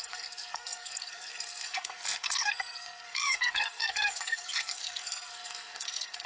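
Fresh leafy greens, alugbati (Malabar spinach) among them, being picked by hand. Stems snap and leaves crackle as they are stripped off, in irregular clusters of short, crisp snaps, most of them in the middle.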